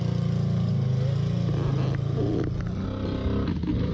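ATV engine running, with a stretch of clattering and a few sharp knocks about halfway through, then the engine pitch rising near the end.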